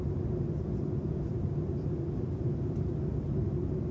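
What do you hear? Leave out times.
Steady cabin noise of an airliner in flight: a constant low engine and airflow rumble with no change in pitch.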